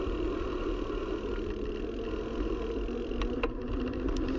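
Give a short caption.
Wind rushing over the camera and the mountain bike's tyres humming on asphalt during a fast downhill run.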